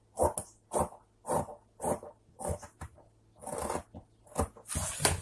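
Fabric scissors snipping through folded cloth along a curved cutting line, a steady series of cuts about two a second, ending in a longer rustle of the cloth.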